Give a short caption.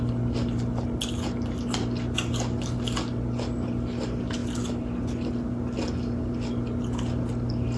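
Close-up crunching and chewing of a mouthful of raw mixed salad: lettuce, cucumber, sweet pepper and carrot.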